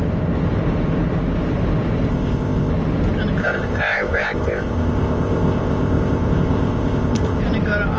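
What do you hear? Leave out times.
Steady road and engine noise inside a car's cabin cruising at highway speed, with a low hum underneath.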